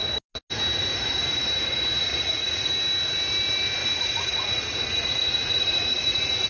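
Kawasaki T-4 jet trainer's twin turbofan engines running on the ground: a steady rush with a piercing high whine. The sound cuts out to silence briefly about half a second in and again near the end.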